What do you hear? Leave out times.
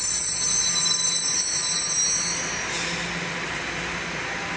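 Bombardier Toronto Rocket subway train entering the station.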